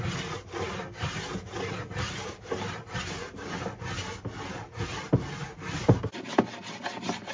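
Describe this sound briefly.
Hand tools scraping and shaving old wood in quick, repeated strokes. First a chisel works the underside of a wooden dough table.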